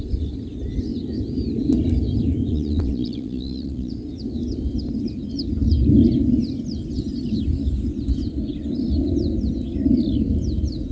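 Several songbirds chirping and trilling at once, with many quick calls overlapping, over an uneven low rumble of wind on the microphone.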